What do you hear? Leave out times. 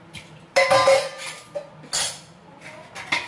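Metal kitchen utensils clattering and clinking as steel cups, a tea strainer and other dishes are picked up and set down in a dish rack: irregular sharp clanks.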